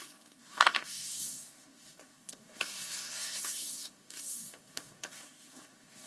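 A sheet of origami paper rustling as hands fold it and slide and smooth it against the tabletop, in several short bursts, the loudest a sharper crackle about half a second in.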